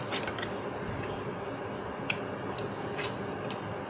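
Tarot cards being handled and laid down on a cloth-covered table: several faint, crisp snaps and slides of card stock, spread through, over a low steady hiss.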